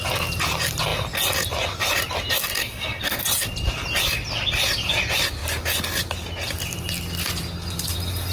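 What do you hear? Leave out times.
Bushcraft knife carving shavings down a stick of dry wood: a long run of irregular scraping strokes. Birds chirp and a low steady hum runs underneath.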